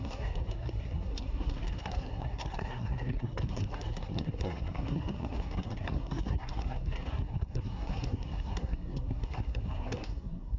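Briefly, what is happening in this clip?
Downhill mountain bike riding fast over a dirt and gravel trail, heard from a chest-mounted camera: a steady rush of wind on the microphone and tyre noise, with constant rapid clicks and rattles from the bike bouncing over the rough ground.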